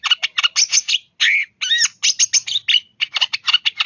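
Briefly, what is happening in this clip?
Long-tailed shrike (cendet) singing.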